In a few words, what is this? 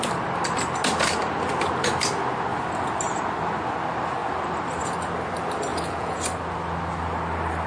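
car door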